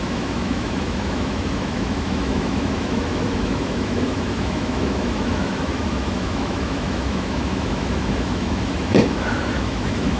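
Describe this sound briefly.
Steady low background hum and hiss of a quiet room.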